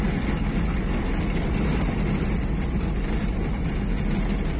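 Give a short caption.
Car engine pulling steadily up a hill on a dirt road, heard from inside the cabin as a continuous low drone mixed with tyre and road noise.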